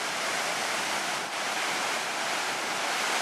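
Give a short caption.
Ocean surf breaking on a sandy beach: a steady wash of noise that swells and eases a little as the waves come in.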